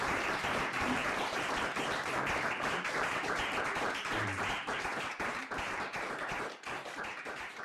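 Audience applauding, the clapping thinning into scattered separate claps and fading near the end.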